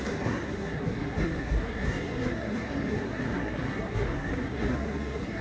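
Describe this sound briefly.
Intermodal container freight train running past, its wagon wheels clattering rhythmically over the rail joints with a thin steady high whine.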